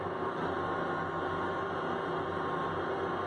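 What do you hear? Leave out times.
Ship's deck crane motor and machinery running steadily: a loud, even mechanical drone with several constant high tones over it.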